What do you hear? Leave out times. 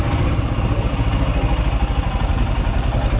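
Motorcycle engine running, loud and steady throughout.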